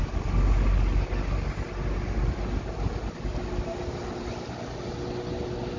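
Wind buffeting the microphone, heaviest in the first two seconds, over the steady drone of a small boat's engine out on the harbour.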